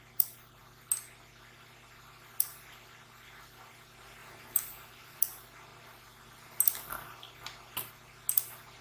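Computer mouse and keyboard clicks, about a dozen short sharp clicks at an irregular pace, over a faint steady low hum.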